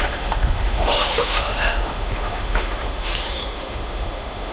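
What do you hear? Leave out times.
River water flowing and sloshing around a wading angler's legs, under a steady low rumble.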